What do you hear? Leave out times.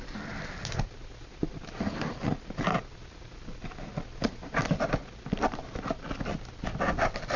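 Scissors slitting and scraping along packing tape on a cardboard box, in a run of irregular scratches, clicks and rustles of tape and cardboard.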